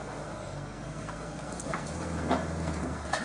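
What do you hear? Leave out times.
Nissan Navara D22 ute's engine pulling it up a steep sandy bush track.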